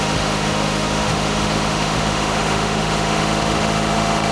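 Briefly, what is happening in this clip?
Motorcycle boxer-twin engine running steadily at cruising speed on the open road, with wind rush over the microphone.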